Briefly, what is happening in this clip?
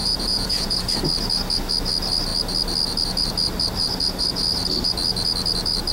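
Crickets chirping steadily in a fast, even pulse.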